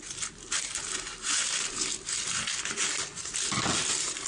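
Thin black plastic packing bag crinkling and tearing as it is cut open with scissors and pulled off a small box: irregular crackles, with a louder burst near the end.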